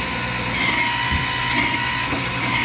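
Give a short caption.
Butcher's meat band saw running with a steady high whine, its blade cutting a duck into pieces through meat and bone. Intermittent rasping crunches and knocks are heard as pieces are pushed through the blade.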